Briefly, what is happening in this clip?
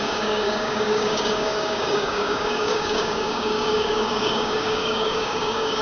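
CityRail electric passenger train running at speed, heard from inside the carriage.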